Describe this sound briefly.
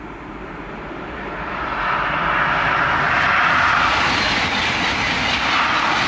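TGV Duplex high-speed trains passing at speed.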